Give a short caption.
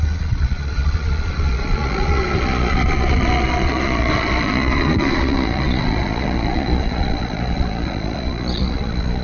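Train running past, a heavy rumble from wheels and running gear with several tones falling in pitch as it goes by.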